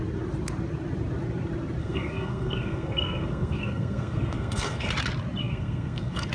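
Outdoor night ambience: a steady low hum, a few short chirps about one and a half to two and a half seconds in, and a brief burst of rustling crackles about four and a half seconds in.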